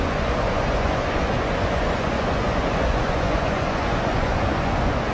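Steady rushing water, an even hiss without breaks, with a low wind rumble on the microphone underneath.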